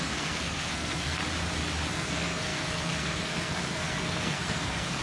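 Steady outdoor background noise: an even rushing hiss with a faint steady low hum under it.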